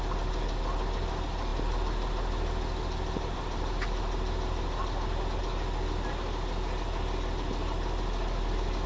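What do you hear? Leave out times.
Blue Bird Vision school bus engine idling steadily, heard from inside at the driver's seat.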